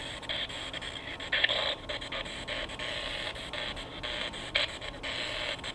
Sound effects > Objects / House appliances
COMRadio-Blue Snowball Microphone, MCU Hand Turbine, Tuning, AM Band Nicholas Judy TDC
A hand turbine radio tuning. AM band. Much static.
am, Blue-Snowball, tuning